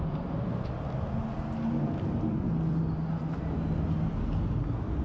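Road traffic: a vehicle engine's low hum, shifting slowly in pitch, over steady traffic noise.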